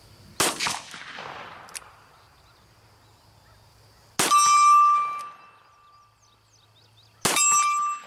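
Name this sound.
gunshot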